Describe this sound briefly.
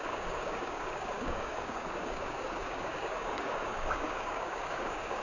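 Steady rush of flowing river water, with a few faint clicks along the way.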